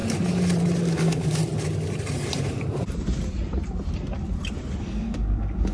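A man hums a low, held 'mmm' while chewing a crispy fried egg roll, with faint crunching clicks. From about two and a half seconds in, a low rumble of passing traffic rises underneath.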